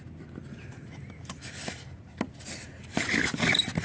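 Wooden friction-fire drill: a wooden spindle scraping in a fireboard notch, with light scrapes, a sharp click about two and a half seconds in, and louder scraping near the end.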